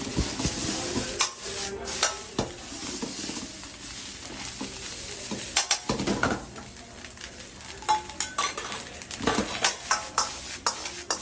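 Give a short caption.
Noodles sizzling in a hot wok while a long metal ladle scrapes and clanks against the steel pan, with many sharp ladle strikes throughout. A steady low hum runs underneath.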